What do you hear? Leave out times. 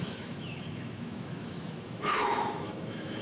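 Crickets chirring steadily in a high, even band.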